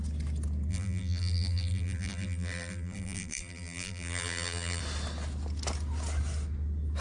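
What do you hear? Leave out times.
A black nylon sling bag being handled: fabric rustling and its strap being pulled and adjusted.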